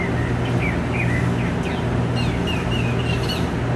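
Engine oil pouring from the open drain plug hole of the truck's oil pan into a drain pan, a steady splashing hiss. Small birds chirp over it again and again, and a low hum runs under it.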